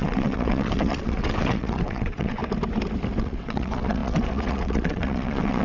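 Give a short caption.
Electric mountain bike descending a rough trail: wind rushing over the microphone, with a rapid, irregular clatter of the tyres and frame over stones throughout.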